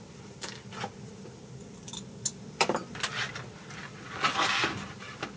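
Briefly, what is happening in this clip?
Small hard objects being handled: a series of light clicks and clinks.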